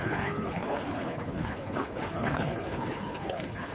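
Overlapping chatter of spectators' voices at a youth baseball game, with a few sharp clicks, ending in a louder voice call from the plate umpire.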